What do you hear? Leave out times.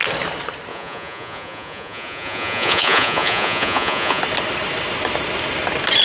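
Car tyre rolling over small objects on asphalt and crushing them, with clusters of sharp cracks and pops.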